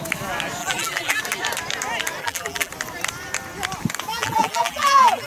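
Voices of players and sideline spectators calling out across a soccer pitch, with one loud shout that falls in pitch about five seconds in. Scattered sharp clicks are heard throughout.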